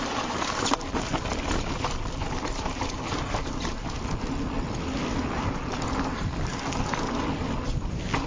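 Wind buffeting the microphone over the rumble of an e-mountain bike riding a trail, with frequent short clicks and rattles from the bike going over rough ground.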